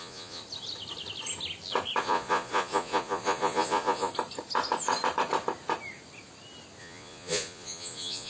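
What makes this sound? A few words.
knife chopping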